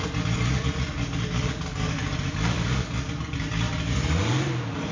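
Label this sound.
car engine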